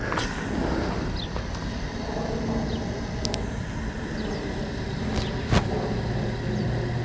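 Garden hose spraying water in a steady hiss that starts abruptly about half a second in, with a few sharp clicks on top.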